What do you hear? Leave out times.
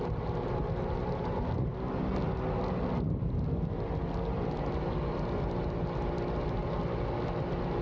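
Mini jet boat's supercharged engine running steadily under way, with rushing water and wind. The engine's pitch shifts a little as the throttle changes.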